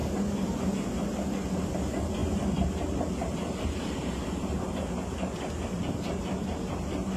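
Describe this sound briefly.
Log flume lift hill conveyor carrying the boat up the incline: a steady mechanical hum with a fast, even rattle of the belt and rollers.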